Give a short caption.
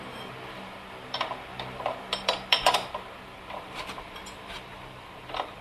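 Steel ring spanner clinking and tapping on a motorcycle's rear axle nut and chain adjuster as it is fitted and turned.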